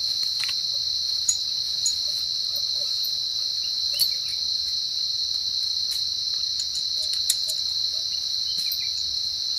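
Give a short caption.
Steady, unbroken high-pitched chorus of crickets.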